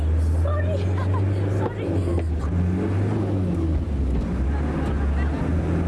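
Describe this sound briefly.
Minibus engine running hard as the bus is driven fast, a loud low drone that shifts up and down in pitch, with passengers' voices over it.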